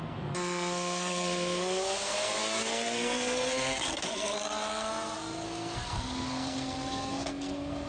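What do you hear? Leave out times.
Turbocharged car engines of a single-turbo BMW 135i and an Evo X accelerating hard at full throttle, the pitch climbing through each gear and dropping briefly at upshifts.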